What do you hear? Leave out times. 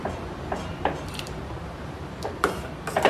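Metal serving utensil and steel pot clinking against a glass bowl while thick rice kheer is served into it.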